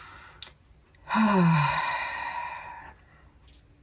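A woman draws a breath, then lets out one long, voiced sigh starting a little over a second in, falling in pitch as it trails off.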